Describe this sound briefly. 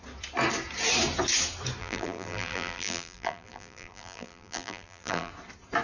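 A person slurping plain boiled noodles: several short, noisy slurps and sucks with pauses between them.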